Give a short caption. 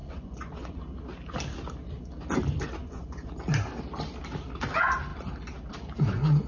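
A dog whining a few times, in short whines that fall in pitch, over the chewing and light clicks of people eating.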